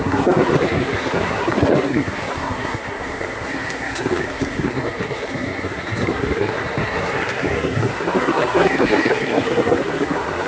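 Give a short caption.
Wind buffeting the microphone while riding along, over a low rumble of road traffic.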